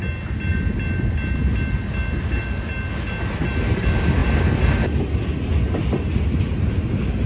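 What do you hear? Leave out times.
Freight train of flatcars rolling past: a steady rumble of steel wheels on rail with a thin, high wheel squeal from the curve that fades out.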